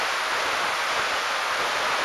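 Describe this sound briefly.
Wind rushing over the onboard camera of a Bixler electric RC foam plane in flight, a loud steady hiss, with the motor's whine faintly heard as a thin steady tone at times.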